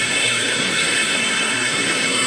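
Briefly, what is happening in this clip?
Walter Helitronic CNC tool and cutter grinder running its warm-up program at 120% speed override: a steady whine of several tones from the spindle and axis drives.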